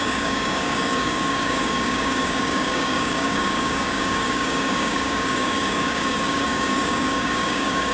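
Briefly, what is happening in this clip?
Small DC electric motors running steadily with a whine and a held tone. The toy borewell drilling rig's motor spins its drill into wet soil.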